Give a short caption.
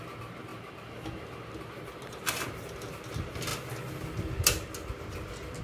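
Screwdriver and screws clicking and knocking against the steel back of a desktop PC case as the power supply is screwed in. The clicks are scattered and irregular.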